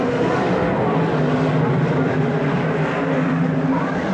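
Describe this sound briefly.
Several winged sprint cars' 410 cubic-inch V8 engines running hard around a dirt oval, a loud, continuous blend of engine notes that rise and fall in pitch as the cars throttle through the turns and pass.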